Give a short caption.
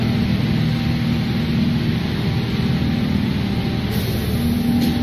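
Industrial tunnel-type microwave salt drying machine running: a steady machine hum with one strong constant low tone over an even mechanical whir.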